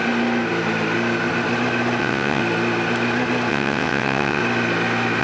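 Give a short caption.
2006 Suzuki Hayabusa's inline-four engine with a Yoshimura exhaust starting up.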